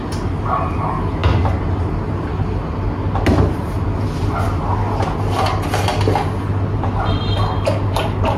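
A ceramic latte cup and a stainless-steel milk pitcher set down on a stainless-steel counter: two sharp knocks, about a second in and again about two seconds later, the second the loudest, over a steady low hum. Smaller clinks and handling sounds follow near the end.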